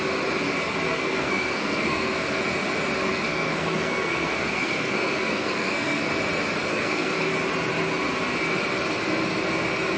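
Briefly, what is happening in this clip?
Workhorse upright vacuum cleaner running steadily while being pushed over carpet: an even rush of air with a constant motor whine.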